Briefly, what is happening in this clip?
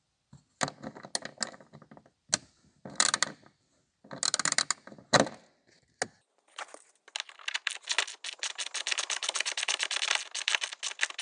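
Plastic interior trim panels and clips of a BMW E39's rear cabin being handled and pried: a string of knocks and clicks with bursts of scraping and rustling.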